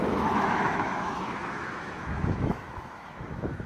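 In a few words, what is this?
car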